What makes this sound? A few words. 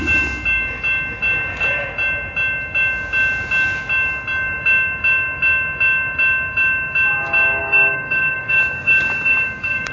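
crossing bell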